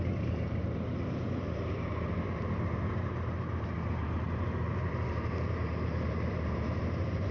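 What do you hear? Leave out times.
Diesel engines of heavy earthmoving machinery running steadily with a low hum.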